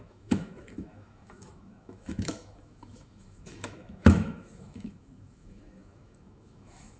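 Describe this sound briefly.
Plastic case of a thermal receipt printer being handled and fitted shut: irregular clicks, knocks and snaps.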